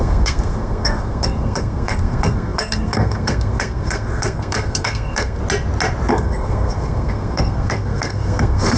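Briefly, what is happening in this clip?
Hatchet chopping a cherry plum spoon blank held on end against a wooden chopping block.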